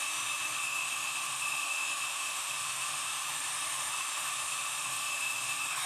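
Cordless screwdriver's motor and gearbox running free with no load at full trigger on 12 V, a steady high whine. Near the end the trigger is released and the whine falls in pitch as it spins down.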